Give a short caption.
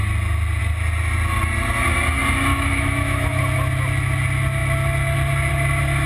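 Motorcycle engine running hard at speed with wind rush on the microphone.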